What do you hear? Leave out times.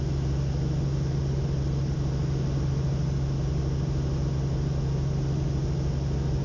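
Helicopter in flight: a loud, steady drone of engine and rotor, with a strong low hum that holds one pitch throughout.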